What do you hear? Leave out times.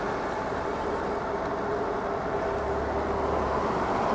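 Super73 RX electric bike cruising on pavement: a steady whine over the hum of its fat tyres and wind noise.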